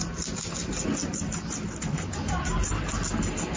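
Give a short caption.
Guinea pigs chewing crisp pak choi stalks and leaves.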